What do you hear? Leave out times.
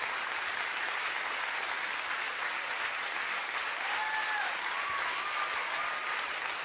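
Large lecture-hall audience applauding: steady, sustained clapping.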